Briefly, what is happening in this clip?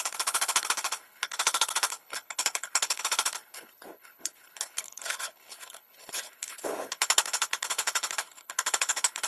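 Hammer peening cold rivets through a nut set over each rivet, fixing the handle to a 16-gauge steel ladle bowl.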